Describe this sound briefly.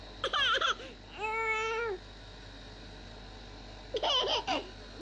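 Baby giggling and babbling.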